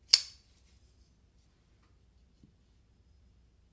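A single sharp metallic click from a Spyderco Shaman folding knife being handled, then near silence.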